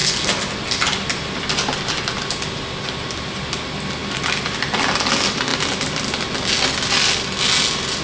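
Protective plastic film being peeled off the plastic panels of a Bambu Lab AMS filament unit: faint, irregular crackling and crinkling, busiest in the second half.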